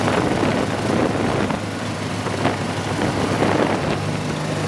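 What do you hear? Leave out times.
Gator utility vehicle's engine running steadily while driving over a gravel road, with tyre and wind noise.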